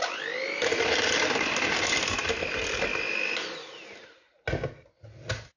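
AEG electric hand mixer switched on, its motor whining up to speed and running steadily for about three seconds as the beaters work flour into creamed butter, sugar and egg, then switched off and winding down. A couple of short knocks follow near the end.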